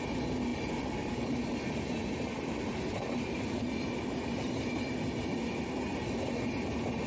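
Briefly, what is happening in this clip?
LHB passenger coaches of an express train passing close by at speed without stopping, their wheels running over the track with a steady loud rumble.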